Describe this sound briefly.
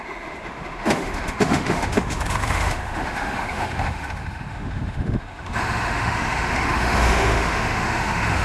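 Swaraj tractor's diesel engine.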